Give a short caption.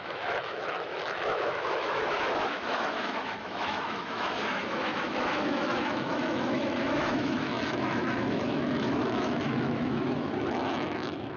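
F-35A fighter jet's single engine roaring on takeoff, fading as the jet climbs away.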